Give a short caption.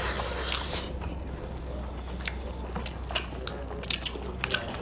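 Two people eating rice and curry with their hands: wet chewing and smacking with the squish of fingers working the rice, in many small irregular clicks, over a steady low hum.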